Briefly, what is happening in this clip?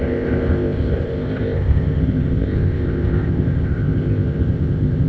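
Yamaha Grizzly 700 ATV's single-cylinder engine running steadily under way, its note wavering slightly with the throttle.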